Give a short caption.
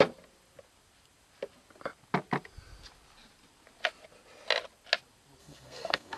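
A series of irregular, sharp clicks and taps, about a dozen, some in quick pairs, over a faint quiet background.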